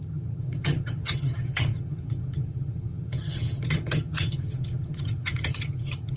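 Fingernails clicking and picking at a small plastic lip gloss tube while working it open, a scatter of irregular light clicks with a little crinkling of wrapping about halfway through. A steady low hum runs underneath.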